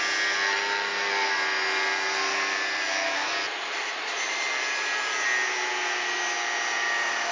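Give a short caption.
Electric angle grinder with an abrasive cut-off disc cutting through a steel blade, throwing sparks; its whine wavers in pitch as the disc bites into the metal under load.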